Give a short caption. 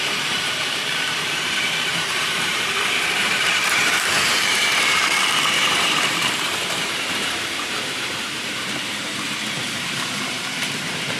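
Several battery-powered Plarail toy Shinkansen trains running together on blue plastic track.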